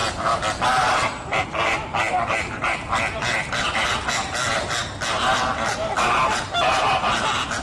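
A flock of flamingos calling: many short calls following one another quickly and overlapping, with no break.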